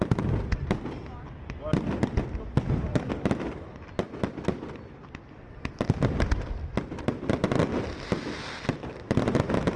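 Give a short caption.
Fireworks finale.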